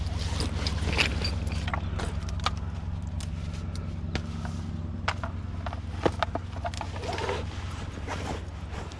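Scattered clicks and knocks of hard objects being handled and set down on concrete, over a steady low mechanical hum.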